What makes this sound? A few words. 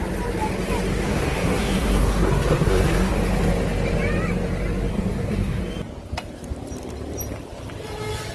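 engine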